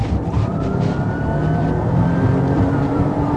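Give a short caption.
Police siren wailing, its pitch sliding slowly down.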